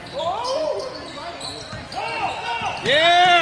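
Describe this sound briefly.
Basketball game sounds in a gymnasium: overlapping shouts and chatter from the bench, coaches and crowd, with a basketball bouncing on the hardwood.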